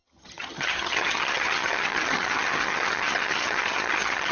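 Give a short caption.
Crowd applause.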